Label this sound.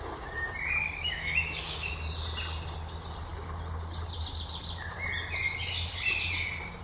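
bird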